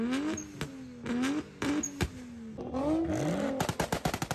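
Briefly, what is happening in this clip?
Car engine revved in a series of quick throttle blips, the pitch rising and dropping again and again.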